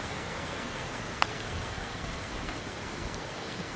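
Steady outdoor wind rush across the microphone, with one sharp click about one and a half seconds in.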